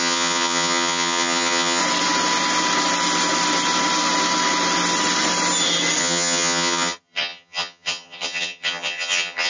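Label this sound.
table saw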